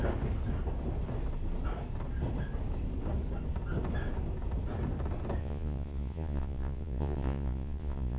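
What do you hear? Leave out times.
Shinano Railway local train running on the rails, heard from inside the passenger car: a steady low rumble with repeated clicks of the wheels over rail joints. In the first moment a level-crossing warning bell fades as the train passes the crossing.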